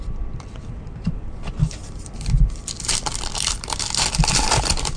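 Plastic wrapper of a Panini Legacy football card pack being torn open by hand: a crinkling rip about three seconds in, lasting about two seconds. Before it come light clicks of cards being handled.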